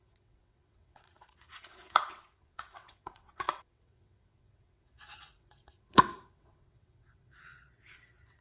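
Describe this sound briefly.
Plastic toys and containers handled by hand.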